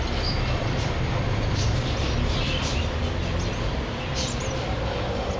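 A few faint, thin, short chirps and squeaks from purple sunbirds at their hanging nest, scattered through, over a steady low rumble.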